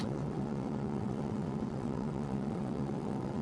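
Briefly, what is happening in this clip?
Steady cabin noise of a Boeing 777-300ER in cruise, the low rushing drone of its GE90-115B engines and the airflow heard from a window seat, with a few faint ticks.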